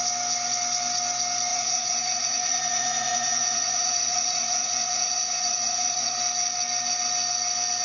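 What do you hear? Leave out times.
High-speed CNC milling spindle whining steadily as a small sharp cutter engraves into the glass of a beer bottle, a constant high-pitched drill-like tone over a grinding hiss.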